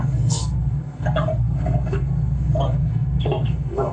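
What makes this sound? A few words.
machine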